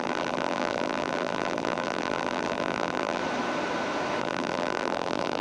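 Steady fan noise of a ventilation system, with a faint steady high tone running through it.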